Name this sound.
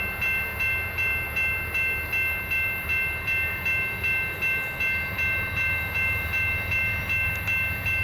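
train horn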